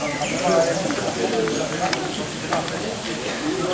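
Indistinct voices of people talking in the background, with a few sharp clicks.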